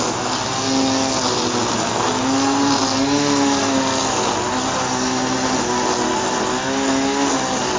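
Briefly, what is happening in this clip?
Helicopter flying overhead: a steady rotor and engine drone whose pitch wavers gently up and down.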